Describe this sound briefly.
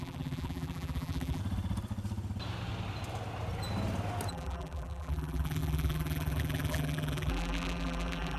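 Compact tractor engine running steadily, its level and pitch jumping abruptly several times.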